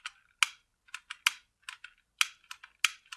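A long-nosed utility lighter clicked over and over, about a dozen sharp, irregularly spaced clicks of its spark igniter, as it is worked to light a candle.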